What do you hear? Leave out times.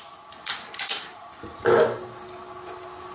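Pliers and plastic blend-door actuator parts being handled and set down on a workbench: a scattering of sharp clicks and taps over a faint steady hum.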